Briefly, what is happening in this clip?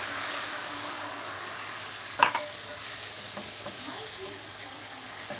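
White wine poured into a hot skillet of oil, garlic and tomato paste, hissing and sizzling loudly as it hits the fat, the sizzle slowly dying down as the wine deglazes the pan. A wooden spoon stirs and scrapes the bottom.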